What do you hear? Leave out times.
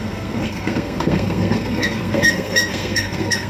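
Tabletop wet grinder running, its stone rollers turning thick urad dal batter in the steel drum, with small knocks as a hand scrapes the batter.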